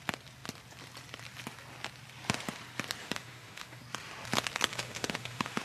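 Rain falling on a nylon tent fly, heard from inside the tent: scattered, irregular taps of individual drops on the fabric, thicker and louder in the second half.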